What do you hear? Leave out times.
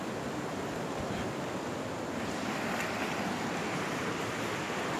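Whitewater rapids of a fast mountain river rushing steadily over rocks.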